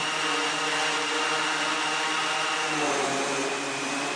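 Electric propellers of a large quadrotor and a smaller quadrotor hovering, giving a steady buzzing hum. Its pitch shifts about three seconds in, and the sound cuts off abruptly near the end.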